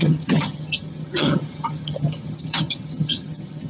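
Irregular small clicks and taps of hands handling and fitting small metal and plastic parts, a wheel truck and screws, onto a model locomotive's chassis.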